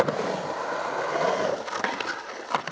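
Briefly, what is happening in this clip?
Skateboard riding a concrete bowl: the urethane wheels rolling on the concrete with a steady rumble and the metal trucks grinding along the coping, broken by several sharp clacks of the board hitting the lip and landing.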